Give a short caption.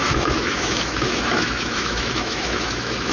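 Milkfish and vegetables cooking in a pot with a steady faint hiss, while a wooden spatula stirs them, scraping and knocking against the pot a few times.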